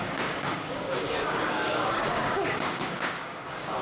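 Boxing gloves smacking into focus mitts: a quick combination of three sharp strikes at the start and another of three near the end, over a murmur of voices.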